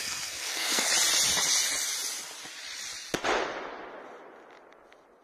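Consumer firework spraying sparks with a loud hissing rush that fades over a few seconds, then a single sharp bang about three seconds in.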